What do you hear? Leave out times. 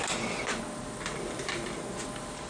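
A few faint clicks and light taps over quiet room tone.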